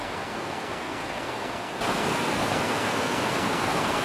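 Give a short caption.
Shallow river water rushing over a flat rock riverbed in rapids.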